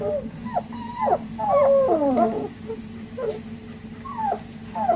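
Very young German Shepherd puppies whining and whimpering for their mother: a string of short, high, falling cries, with several pups crying over one another about two seconds in.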